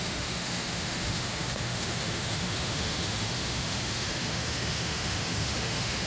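Heavy rain pouring down steadily, a constant even hiss of rain hitting the street, with a low steady hum underneath.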